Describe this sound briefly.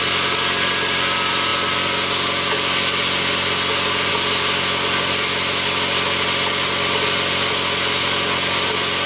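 Compressed air hissing out of a shop air line, stopping briefly a few times.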